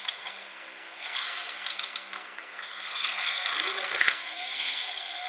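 Small battery-powered toy car's electric motor and plastic gears whirring as it drives, the whir swelling for a second or two with a sharp click about four seconds in. A steady low hum runs underneath.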